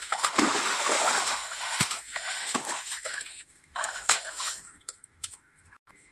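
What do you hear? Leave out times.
Banni water buffalo rolling in a mud wallow.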